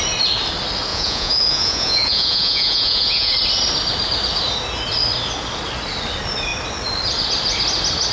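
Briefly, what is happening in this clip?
Wood warbler singing: two long trills of rapidly repeated high notes that speed up and grow louder before stopping abruptly.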